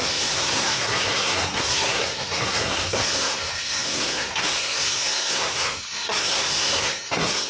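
Black see-through plastic mac rustling and crinkling as the wearer turns round in it, with one louder crackle near the end.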